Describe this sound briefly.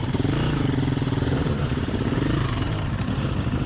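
KTM EXC-F 350 single-cylinder four-stroke dirt bike engine running through an FMF exhaust tip while riding, the revs rising and falling continually.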